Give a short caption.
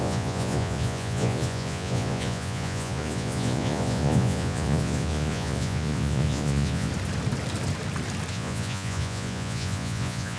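Steady rain falling.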